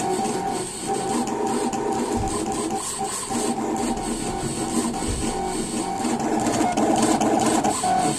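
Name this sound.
cutting plotter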